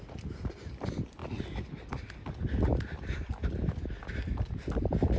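Running footsteps on an asphalt path, a quick steady rhythm of about three steps a second, with wind rumbling on the microphone that grows louder near the end.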